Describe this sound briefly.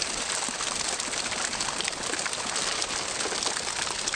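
Dense, steady pattering of a freshly netted catch of live fish flapping and slapping against each other and the wooden hull of a small boat.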